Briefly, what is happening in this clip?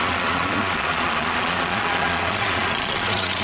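Busy street traffic with double-decker buses' diesel engines running and pulling past over steady road noise.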